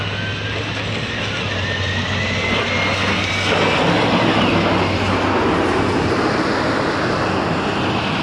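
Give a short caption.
A tractor's diesel engine running as it drives up and passes close by, with a steady low engine hum and road noise.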